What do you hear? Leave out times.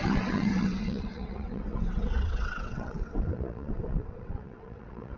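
Street traffic heard from a moving rider: a low rumble of wind on the microphone.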